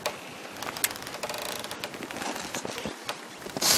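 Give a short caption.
Dense, continuous crackling of frost over a steady rush of wind.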